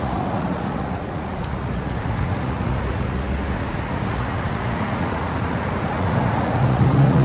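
Steady road traffic noise, with a low engine hum growing louder near the end as a vehicle comes closer.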